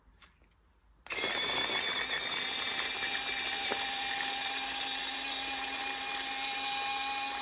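Cordless electric mini chopper's small battery motor starts about one and a half seconds in and runs with a steady whine, its blades mincing garlic cloves in a glass jar. Pretty quiet for a chopper.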